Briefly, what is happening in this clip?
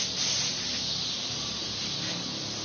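Gravity-feed paint spray gun hissing as it lays down a silver matte base coat.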